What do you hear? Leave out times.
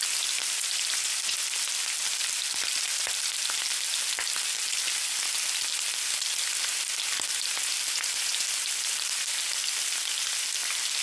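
An egg frying in hot fat: a steady sizzle with many small, sharp pops and crackles.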